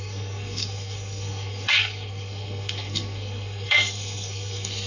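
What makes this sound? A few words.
clam shells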